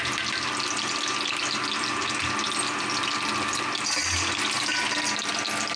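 Besan-coated leaf rolls shallow-frying in hot oil in a kadhai: a steady crackling sizzle full of tiny pops. A brief louder knock comes about four seconds in.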